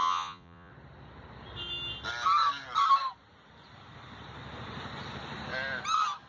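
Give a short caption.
Domestic goose honking.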